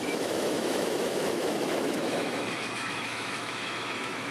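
Road and engine noise heard from inside a moving car, a steady rumble that swells for a couple of seconds about half a second in.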